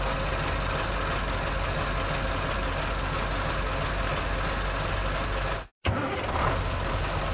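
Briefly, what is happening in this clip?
Truck engine idling steadily.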